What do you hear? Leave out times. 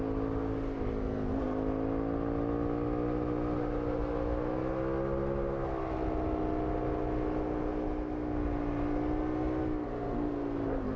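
Onboard sound of an Aprilia Tuono 1000 R's V-twin engine under way, its pitch rising and falling with the throttle.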